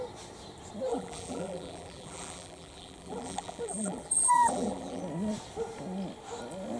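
Italian Greyhound puppies growling and grumbling in short, wavering bursts as they play-wrestle. About halfway through, one puppy gives a single sharp, high-pitched yelp, the loudest sound.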